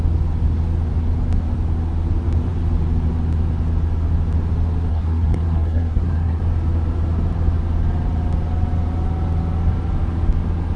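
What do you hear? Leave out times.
Cessna 152's four-cylinder Lycoming O-235 engine and propeller droning steadily, a constant low hum with no change in power.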